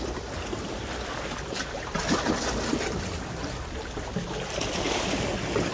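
Sea waves washing and splashing against a concrete ledge at the water's edge, with wind blowing across the microphone.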